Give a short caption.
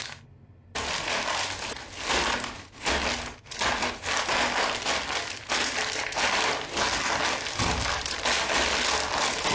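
Aluminium foil crinkling and crackling as hands spread and press a large sheet of it, in irregular bouts with short pauses.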